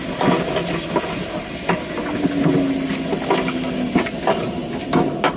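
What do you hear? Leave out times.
French fries deep-frying in a small pot of oil, a faint crackling sizzle, with scattered light clicks of a plastic slotted turner against the pot as the fries are stirred and lifted out.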